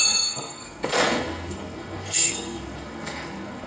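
Metal hand tools clanking: a loud ringing clang at the start, a sharp knock about a second later, and a shorter ringing clink around two and a half seconds in, as a steel wrench is handled against the tie rod and suspension.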